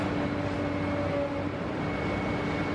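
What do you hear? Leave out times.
Caterpillar 385B long-front demolition excavator working, its 15.8-litre Cat 3456 diesel running steadily under load with the hydraulics whining as the high-reach boom and attachment move.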